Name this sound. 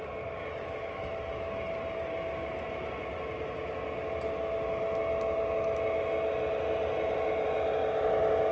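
model train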